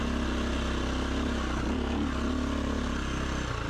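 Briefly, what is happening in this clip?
Enduro dirt bike engine running continuously while being ridden, its pitch rising and falling repeatedly with throttle changes.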